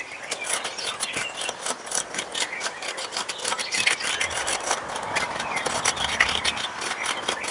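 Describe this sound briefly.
Garden rake scraping faintly over loose bare soil in repeated strokes, raking sown lawn seed just under the surface.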